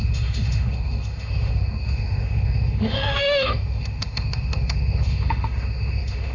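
A goat bleats once, a short wavering call about two and a half seconds in, over a steady chirring of crickets; a few sharp clicks follow just after it.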